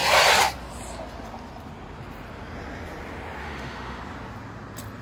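A short rasping rustle, about half a second long near the start, as the black bag holding the caught milkfish is handled. After it comes a steady low rumble of background traffic.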